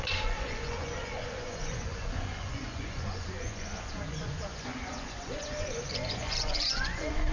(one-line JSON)
{"title": "Universidade Federal do Recôncavo da Bahia - Avenida Alberto Passos, 294 - Centro, BA, 44380-000 - Quadra da UFRB. Area de Lazer Estudantil", "date": "2014-03-08 10:18:00", "description": "Captação feita com base da disciplina de Som da Docente Marina Mapurunga, professora da Universidade Federal do Recôncavo da Bahia, Campus Centro de Artes Humanidades e Letras. Curso Cinema & Audiovisual. CAPTAÇÃO FOI FEITA COM UM PCM DR 50. QUADRA DA UFRB, AINDA EM CONSTRUÇÃO, TINHA UNS NINJAS TREINANDO LÁ NO MOMENTO, EM CRUZ DAS ALMAS-BAHIA.", "latitude": "-12.66", "longitude": "-39.09", "timezone": "America/Bahia"}